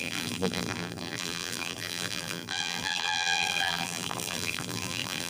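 A rooster crowing once, about two and a half seconds in, a single steady call lasting just over a second.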